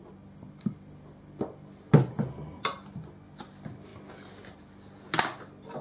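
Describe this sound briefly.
Several sharp clinks and knocks: a metal dessert spoon against a china bowl and plastic squeeze bottles being handled and set down on the worktop.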